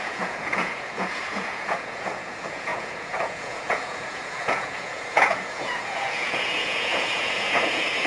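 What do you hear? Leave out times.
Heritage railway train running along, heard from an open carriage window, its wheels clicking over the rail joints.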